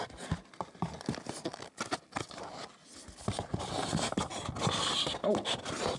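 Scattered clicks, taps and light scrapes of a CD box set's card and plastic packaging being handled, with a rustle about four seconds in, as a black sleeve is turned and a CD in its plastic tray comes into view.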